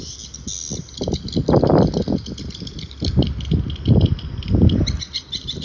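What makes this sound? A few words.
bird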